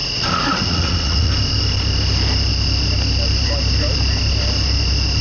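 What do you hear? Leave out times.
Crickets chirring steadily at dusk as a thin, continuous high-pitched trill at two pitches.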